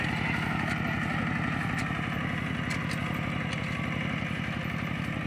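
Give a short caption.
Single-cylinder diesel engine of a two-wheel walking tractor chugging steadily as it pulls a loaded trailer through a ploughed, muddy rice field.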